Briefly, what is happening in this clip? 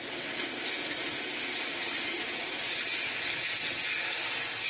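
Part of a concrete-framed building collapsing during demolition.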